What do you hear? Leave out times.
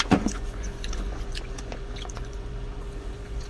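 Someone eating from a foil ration pouch: chewing, with a plastic spoon clicking and scraping against the pouch and the pouch crinkling in short irregular bursts.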